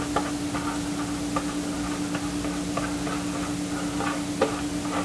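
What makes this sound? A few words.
straight razor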